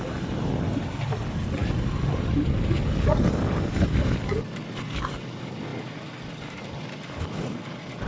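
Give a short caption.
Wind buffeting the microphone and the running noise of a moving vehicle on a concrete road, a dense low rumble.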